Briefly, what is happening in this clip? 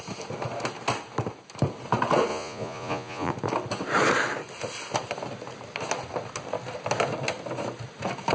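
Close handling noises.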